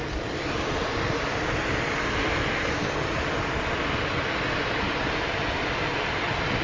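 Steady rush of air streaming past an engineless glider's cockpit in free flight, growing a little louder about half a second in.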